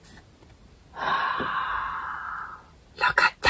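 A person's long, breathy exhale like a sigh, heard twice, with two small clicks just before the second one.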